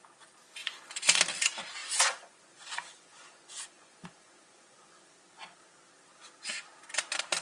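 Comic book pages rustling as a page is turned, about a second in, followed by several more short paper rustles and brushes from a hand moving over the pages later on.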